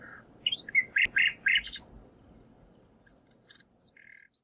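Small birds chirping, with a quick run of repeated notes about a second in and fainter short chirps near the end.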